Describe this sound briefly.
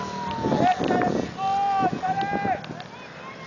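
Small dirt bike's engine revving up and down as it rides a motocross track, mixed with spectators shouting.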